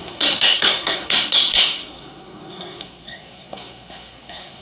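Glass bowl knocked seven times in quick succession, each knock ringing briefly, to shake wet barley grain out into a bowl of flour. A few faint glass clinks follow.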